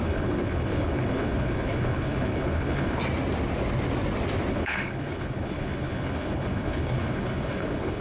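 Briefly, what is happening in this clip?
Pechay and its broth simmering in a frying pan, a steady bubbling hiss.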